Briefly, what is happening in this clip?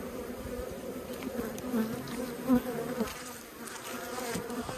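Honeybees buzzing steadily around an opened hive, a constant hum. A few short sharp clicks and scrapes of a metal hive tool on the wooden frame and comb come through now and then.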